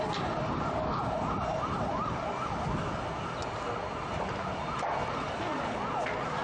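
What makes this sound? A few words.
siren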